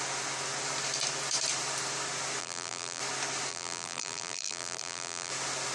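Small metal clinks as steel bolts are handled and set into a Toyota A750E transmission's valve body, in two brief clusters about a second and a half and four seconds in, over a steady background hum.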